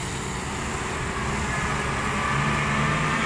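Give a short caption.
Road traffic passing on a wet road, with steady tyre hiss.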